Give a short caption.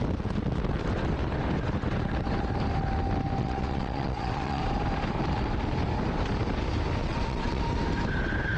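Go-kart engine running on track, its pitch rising and falling with throttle and speed, over a loud rushing noise.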